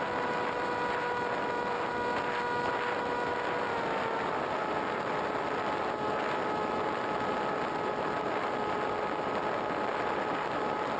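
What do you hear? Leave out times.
Model airplane's motor and propeller running under a heavy rush of wind, heard from the onboard camera.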